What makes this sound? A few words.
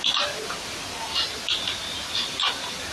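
computer mouse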